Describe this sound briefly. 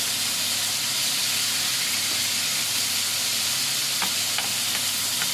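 Cubes of pork frying in hot oil in a nonstick pan: a steady sizzle.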